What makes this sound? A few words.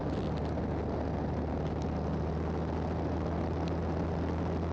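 airplane engine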